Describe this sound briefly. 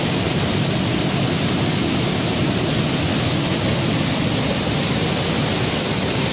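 Steady roar of a large waterfall in heavy flow, white water pouring over rock ledges.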